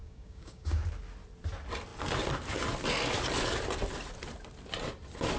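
Shredded paper packing rustling and crinkling as a hand rummages through it in a cardboard box. It starts about a second in and is loudest in the middle, with a couple of light knocks near the end.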